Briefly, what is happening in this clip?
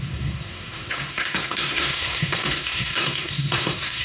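Hot oil sizzling in a non-stick frying pan while a wooden spatula scrapes and stirs.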